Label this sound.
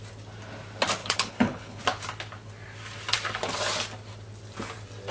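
vacuum sealer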